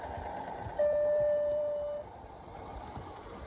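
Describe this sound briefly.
Garden-scale model diesel locomotive running past, its motor and gear whine growing louder as it draws near.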